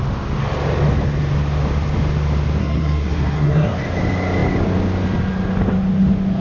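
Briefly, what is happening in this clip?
40-horsepower outboard motor running at speed, driving the boat over the water, trimmed up for shallow water, with wind buffeting the microphone and the wake rushing past.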